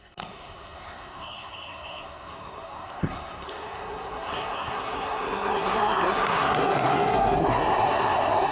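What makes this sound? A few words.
vehicle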